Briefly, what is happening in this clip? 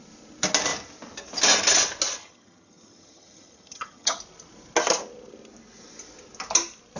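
Metal ladle scraping and clinking against a steel pot as thick jam is ladled into a glass jar through a plastic canning funnel. The sound comes as a series of separate short scrapes and knocks.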